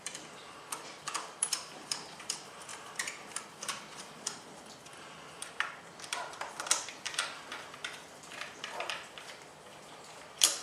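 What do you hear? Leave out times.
Screwdriver driving the small screws of a power-tip end cap into a Two Brothers M2 exhaust muffler: irregular clusters of small metallic clicks and ticks.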